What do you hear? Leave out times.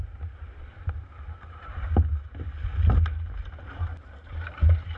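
A canoe carried overturned on the shoulders, heard from inside the hull: an uneven low rumble with frequent irregular knocks and thumps as the hull and yoke shift with each stride.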